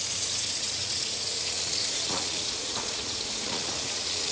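Tomahawk steak sizzling in butter on a ridged grill pan over a portable gas stove on high heat: a steady frying hiss with a few faint pops.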